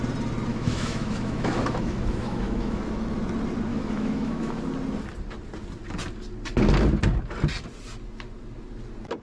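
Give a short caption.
Hand dismantling of an old CRT television: plastic clatter, clicks and rattles of the casing and hand tools, and a few heavy thunks as the set and its back cover are moved on a plastic tray.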